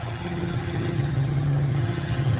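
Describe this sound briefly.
Turbocharged diesel tractor engine at full power pulling a weight-transfer sled, its pitch sagging as it bogs down.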